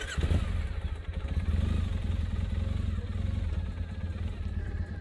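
Triumph T100 Bonneville's parallel-twin engine starting up with a thud about half a second in, then running with a loud, uneven low beat.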